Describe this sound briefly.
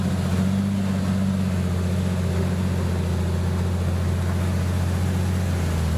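Jeep Wrangler engines running at low crawling speed on a rocky trail. The revs waver up and down for the first part.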